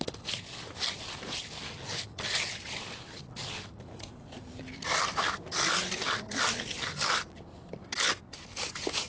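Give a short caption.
Magnesium hand float scraping over the surface of fresh concrete in irregular strokes, with short pauses between passes.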